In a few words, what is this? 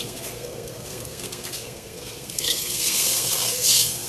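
pouring water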